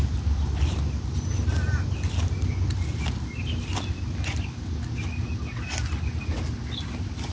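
Scattered crunching steps on dry leaves and pine straw, with faint short bird chirps and a steady low rumble on the microphone.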